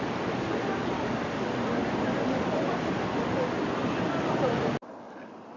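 Steady rush of water running through a shallow, braided creek, with faint distant voices. About four and a half seconds in it cuts off suddenly to much quieter outdoor ambience.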